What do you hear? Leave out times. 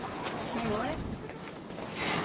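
Bottle-fed kid goat sucking at a rubber bottle nipple: irregular short wet clicks and smacks.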